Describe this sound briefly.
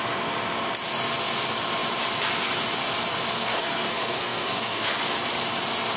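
Bryant high-speed spindle running on the test bench during its final run-off test.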